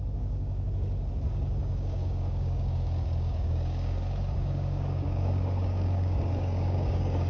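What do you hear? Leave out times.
Farmall 450 tractor engine running steadily under load, a deep engine hum.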